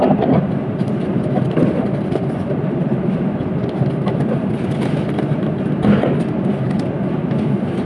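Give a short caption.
Steady room hum with handling noises.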